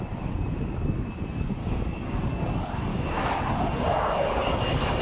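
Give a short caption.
F-35C jet engine noise. A jet flying low overhead grows loud.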